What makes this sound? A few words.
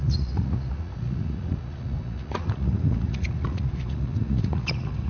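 tennis racket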